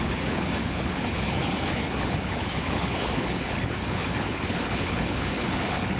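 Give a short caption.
Steady loud machinery noise of a Boeing 777-300ER being towed by a towbar tractor, with a few engine hums coming and going.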